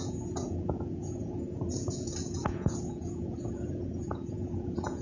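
A kitten batting a small ball about on a tiled floor: light taps and scrapes, with two sharp knocks close together about two and a half seconds in, under a steady low hum.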